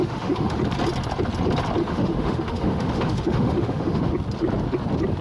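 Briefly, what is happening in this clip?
Wind buffeting the microphone on a moving horse-drawn cart, with the cart's irregular rattling and knocking as it jolts along a dirt track.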